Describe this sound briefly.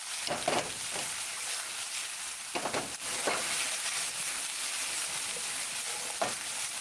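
Vegetables sizzling steadily in hot oil in a stainless steel skillet.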